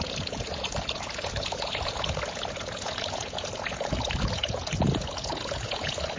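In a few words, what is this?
bird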